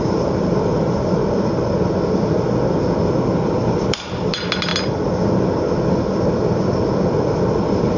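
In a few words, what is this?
hammer and forge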